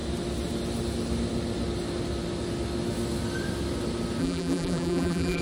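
Hydraulic scrap metal baler's power unit running: a steady machine hum with two low tones, growing a little louder about four and a half seconds in, with a faint higher whine near the end.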